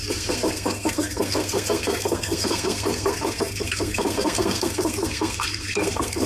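A metal fork beating egg and milk in a bowl, rapid even strokes several times a second that scrape and tap the bowl, over a steady low hum.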